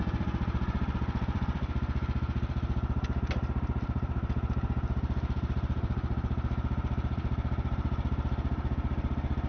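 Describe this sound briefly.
Woodland Mills HM130max portable bandsaw mill running steadily under load, its engine and band blade cutting a slab off a log as the head is pushed along the track. A few light clicks come through.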